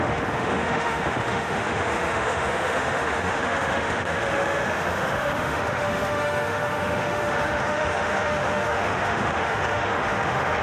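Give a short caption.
Quad bike (ATV) engine running at steady road speed, its tone rising slightly and easing back.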